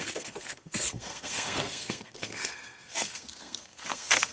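Rustling and scraping noises with scattered short clicks.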